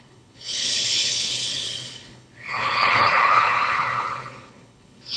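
A woman breathing audibly and slowly while holding a yoga balance pose: three long breaths of about two seconds each, with short pauses between them.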